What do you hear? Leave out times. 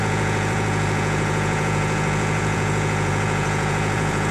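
An engine aboard a fishing boat running steadily at idle, a constant low hum.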